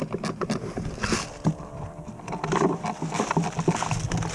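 Airsoft rifle firing a run of single shots, a string of sharp, irregularly spaced cracks over a low rumble of wind on the microphone.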